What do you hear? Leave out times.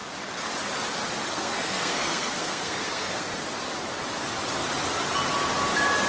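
A brief silence.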